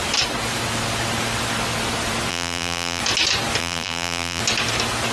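Scattered light clicks and taps of small window-kit parts being handled, loudest as a quick cluster a little over three seconds in, over a steady low hum.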